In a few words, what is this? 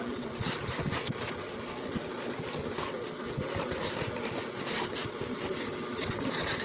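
packaging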